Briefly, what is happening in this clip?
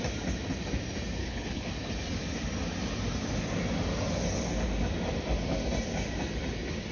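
Freight train of boxcars and tank cars rolling steadily past close by, its steel wheels clacking and rumbling on the rails without a break.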